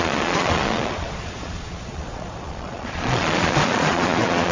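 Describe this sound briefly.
Ocean waves breaking and washing in.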